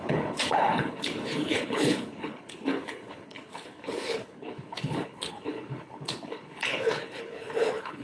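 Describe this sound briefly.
Mouth sounds of a person eating rice and fish curry by hand: chewing and lip smacks, with fingers working the rice on the plate, an irregular run of short clicks.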